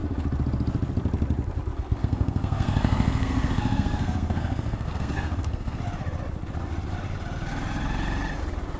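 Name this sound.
motorcycle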